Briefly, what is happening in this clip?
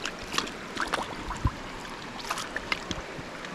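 Shallow creek water running over rocks, with scattered small splashes and knocks as a landing net is moved in the water.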